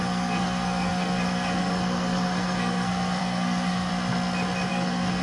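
Macintosh SE's cooling fan running with a loud, steady hum, a fan noise the owner believes is abnormal for the machine.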